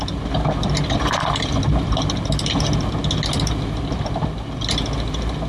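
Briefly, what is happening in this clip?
Old Toyota Corolla DX heard from inside the cabin while driving: a steady low engine and road drone, with frequent short knocks and rattles from the body and suspension.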